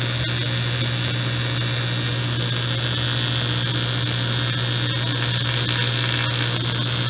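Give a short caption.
TIG welding arc buzzing steadily with a hissing crackle while a bead is laid on metal intercooler piping.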